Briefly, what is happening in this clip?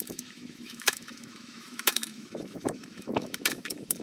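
Long-handled bypass loppers snipping hollow plant stems, with repeated sharp snaps as the blades close and the clatter of cut stem pieces and tools on the workbench.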